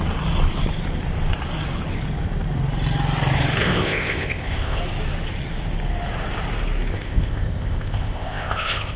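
Steady low rumble of a car driving along a street, heard from inside the vehicle, with wind noise on the microphone. There is a single bump about half a second in.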